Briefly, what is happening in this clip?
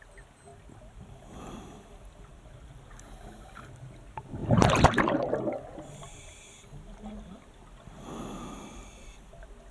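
Underwater scuba breathing.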